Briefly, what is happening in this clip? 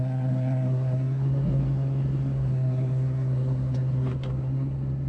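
Case CX17C mini-excavator's diesel engine running steadily under load as the bucket digs a trench.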